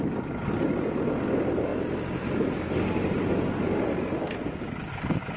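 Wind buffeting the microphone: a loud, steady rumble that rises and falls.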